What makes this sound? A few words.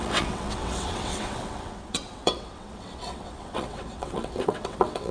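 bread knife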